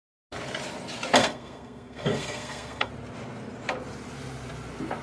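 Metal baking tray knocking and scraping against the oven rack as it is slid into an oven: several sharp clanks over a steady hum, the loudest about a second in.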